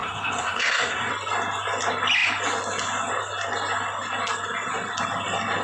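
Two short, high calls from young budgerigars, about a second in and again a second and a half later.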